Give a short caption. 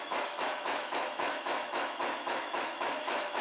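Silicon high-speed mechanical stamping press running continuously: its ram strikes in a rapid, even rhythm as strip is fed through from a coil.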